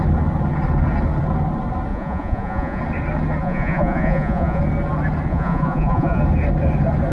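A distant station's voice coming thin and faint through an HF mobile radio's speaker, over the steady drone of the pickup's engine and road noise in the cab.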